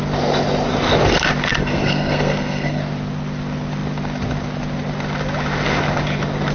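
Two sharp knocks in quick succession about a second in, over a steady low hum.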